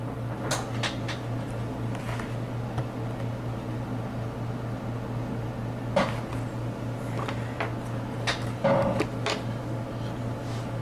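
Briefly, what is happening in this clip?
Coloring tools being picked up, handled and set down: scattered light clicks and knocks.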